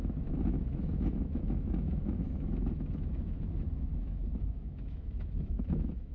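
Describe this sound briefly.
A car's engine and tyre noise heard from inside the cabin as it drives along a street.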